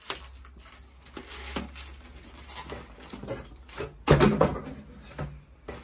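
Cardboard shipping box being torn open and handled, its flaps and packaging rustling, scraping and clicking. A short loud burst with a voice in it comes a little past three and a half seconds in.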